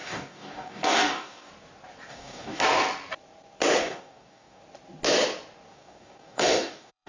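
A room echo test: sharp single impulses about every second, each trailing off into the room's reverberation. The first three, in the bare room, ring on longer; from about three and a half seconds in, with the wall cabinets fitted, each dies away sooner, showing less echo.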